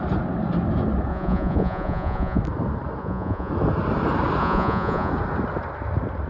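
Heavy trucks and road traffic passing: a steady engine rumble with tyre noise, swelling about three and a half to four and a half seconds in.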